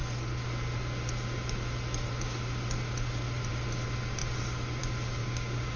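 Stylus tip tapping and clicking on a tablet screen during handwriting: irregular light clicks, several a second, over a steady low electrical hum.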